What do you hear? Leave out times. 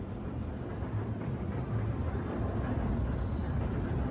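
Steel roller coaster train running along its track, a steady low rumble with no clear screams.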